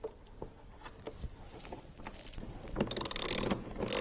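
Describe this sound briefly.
Socket ratchet turning screws into a plastic snowmobile hood.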